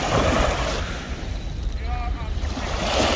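Small waves washing onto a sandy shore, swelling near the start and again about three seconds in, with wind rumbling on the microphone.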